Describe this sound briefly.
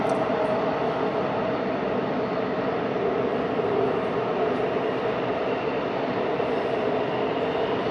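Shinbundang Line subway train running at speed through a tunnel, heard from inside the passenger car: a steady rush and rumble of wheels on rail with a held hum over it.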